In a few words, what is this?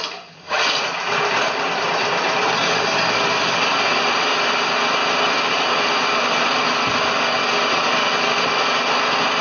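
generator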